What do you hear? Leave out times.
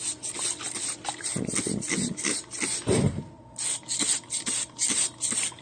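Hand trigger spray bottle squirting cleaner onto a refrigeration condenser coil.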